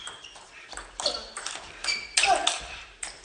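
Table tennis rally: the ball clicks sharply off the rackets and the table in quick succession, a few hits each second.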